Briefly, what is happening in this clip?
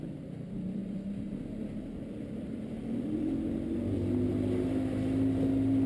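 Evinrude 135 H.O. E-TEC two-stroke outboard accelerating under throttle.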